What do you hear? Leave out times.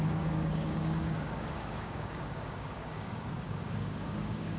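Parade cars and trucks driving slowly past, engines running, with engine notes rising and falling as vehicles pull through.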